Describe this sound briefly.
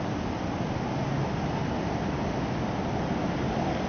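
Steady city street traffic noise.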